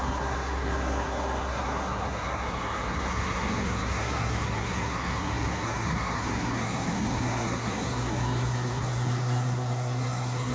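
Road traffic with a KAMAZ 53213 truck crane's V8 diesel engine running as it drives past. A steady low engine drone grows stronger about halfway through, over continuous tyre and traffic noise.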